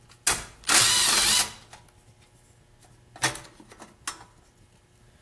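A cordless drill spinning a bolt out of a lawn mower engine's blower housing: a short burst of motor whine, wavering in pitch, about a second in. A couple of short knocks follow a few seconds later.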